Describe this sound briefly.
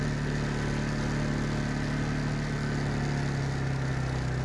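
Off-road vehicle's engine running steadily as it drives along a dirt trail.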